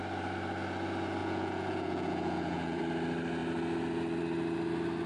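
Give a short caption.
Diesel engine of a G240 tractor working with a silage push blade, running loud and steady with its pitch dropping and rising as the load changes.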